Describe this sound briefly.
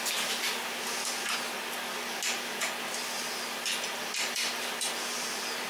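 Scattered light clicks and taps of hand tools and screws on the aluminium frame of a Shapeoko XXL CNC router as its Y-axis screws are loosened, about a dozen at uneven intervals.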